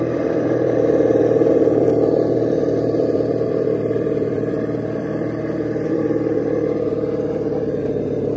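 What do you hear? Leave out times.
Simulated engine sound from the RC crawler's onboard engine sound simulator (ESS-Dual+), running steadily as the truck crawls.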